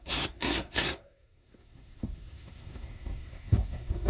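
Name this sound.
impact driver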